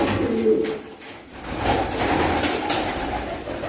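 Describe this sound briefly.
Several domestic pigeons cooing in a small enclosed loft, their calls overlapping almost without break, with scattered clicks.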